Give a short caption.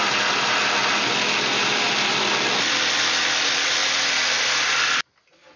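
Corded electric jigsaw cutting through a wooden cabinet panel.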